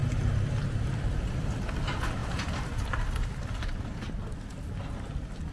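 White Toyota Tacoma V6 pickup's engine running steadily as it tows a boat trailer, heard from the trailer behind it. Scattered sharp clicks and rattles from the trailer run through the sound.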